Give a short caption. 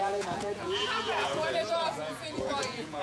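Several people talking and calling out at once, voices overlapping.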